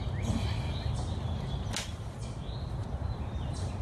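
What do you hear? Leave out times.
Metal pliers clicking and knocking against the valve springs and cylinder head of a Nissan 240SX while pulling a valve stem seal.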